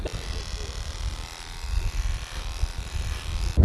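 Electric hair clippers running steadily, shaving a camel's coat. The buzz cuts off near the end.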